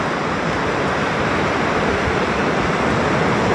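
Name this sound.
ocean surf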